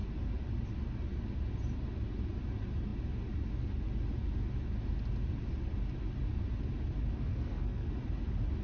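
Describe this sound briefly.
Steady low rumble of a car's engine and tyres, heard from inside the cabin as the car moves slowly in traffic.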